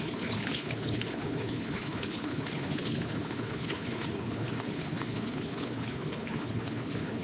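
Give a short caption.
Drumstick-flower pakora batter deep-frying in hot refined vegetable oil in a kadai: a steady sizzle with fine crackling.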